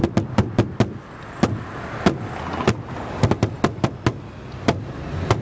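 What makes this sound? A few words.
drum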